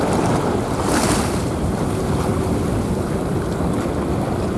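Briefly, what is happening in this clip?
Wind buffeting the microphone over a steady low rumble and wash of water.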